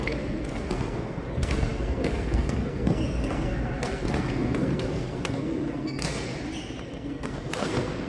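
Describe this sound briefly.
Badminton rackets striking a shuttlecock in a rally: sharp, irregular cracks echoing in a large gym hall, with brief high squeaks of shoes on the court floor and a background murmur of voices.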